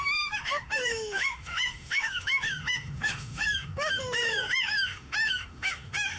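Newborn Doberman-cross puppies crying and yelping as they are handled: a rapid run of short, high, rising-and-falling squeals, about three a second, with a couple of longer falling whines.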